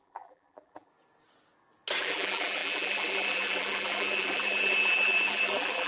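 Singer electric mixer grinder grinding coarse-grained sugar into powder. A few light clicks as the jar is set, then the motor starts abruptly about one and a half seconds in, runs steadily with a high whine for about four seconds, and winds down near the end.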